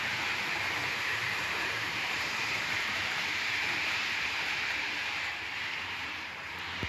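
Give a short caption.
H0-scale model train running along the layout track: a steady whir of the small electric motor and the wheels on the rails, rising and falling slightly in loudness.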